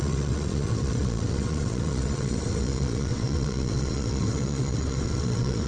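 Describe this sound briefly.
Steady in-cabin noise of a Boeing 717-200 on approach: a low, even rumble of airflow and its rear-mounted Rolls-Royce BR715 turbofans, with faint steady higher whine tones above it.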